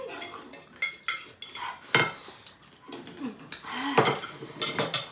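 Forks and chopsticks clinking and scraping against ceramic plates and bowls while people eat noodles, with a handful of separate sharp clinks.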